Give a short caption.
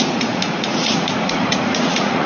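Street traffic noise: a steady hum of passing cars.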